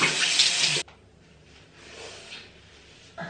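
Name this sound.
water tap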